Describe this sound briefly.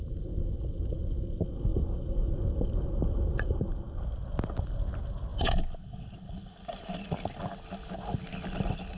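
Underwater sound at a spearfisher's camera: water moving and gurgling around the housing.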